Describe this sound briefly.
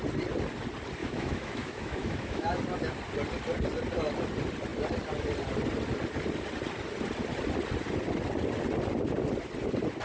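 Rain falling in a windstorm: a steady rain hiss.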